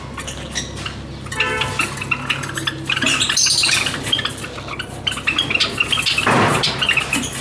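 Java sparrows giving soft, short chirps scattered through, with a brief rustle near the end. This is the quiet call of the Java sparrow, much softer than a lovebird's.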